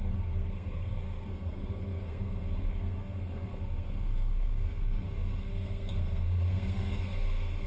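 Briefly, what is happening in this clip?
A VW Type 2's air-cooled flat-four engine runs steadily at low speed as the van creeps along, under a continuous low rumble.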